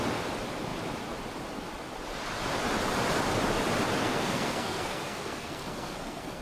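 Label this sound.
sea waves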